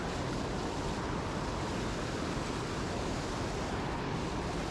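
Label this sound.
wind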